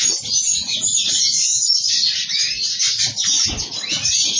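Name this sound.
canary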